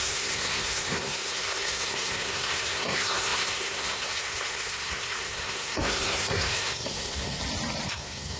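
Yardlong beans and pork stir-frying in a hot wok: a steady sizzle, with the metal spatula scraping and tossing the beans now and then. The sizzle eases off a little near the end.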